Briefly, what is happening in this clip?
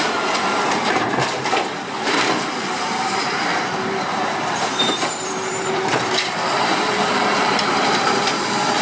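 Automated side-loader garbage truck working its lifting arm, engine and hydraulics running steadily throughout. Repeated knocks and clatter come from plastic wheeled trash carts being gripped, raised and dumped into the hopper.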